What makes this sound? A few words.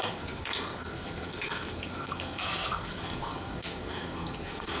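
cooking utensils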